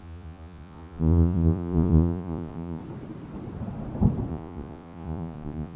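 Thunder: a sudden loud clap about half a second in that rolls on in crackling rumbles, another sharp crack a few seconds later, then the rumble fades.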